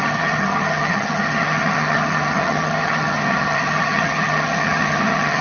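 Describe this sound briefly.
Bulleid rebuilt Battle of Britain class steam locomotive standing still, giving off a steady hum and hiss.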